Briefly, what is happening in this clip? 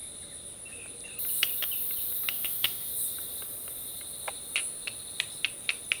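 Chorus of crickets and other insects, a steady high shrill at two pitches.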